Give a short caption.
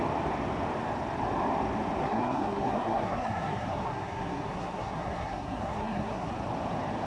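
Jet noise from a Boeing 747-8 Freighter's four General Electric GEnx turbofans as it lifts off and climbs away.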